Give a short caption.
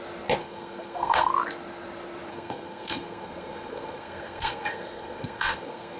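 Sharp plastic clicks and snaps of a spudger prying flex-cable connectors off a phone's circuit board. About eight irregular clicks.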